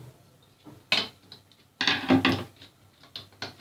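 Screwdriver working a screw out of a switch-mode power supply's sheet-metal chassis, with small ratchet-like clicks, then the metal case and circuit board clattering as they are handled: a sharp clatter about a second in and a louder rattle around two seconds.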